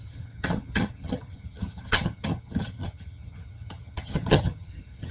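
Tarot cards being shuffled and sorted through by hand: a string of faint, irregular card snaps and flicks, the loudest about four and a half seconds in.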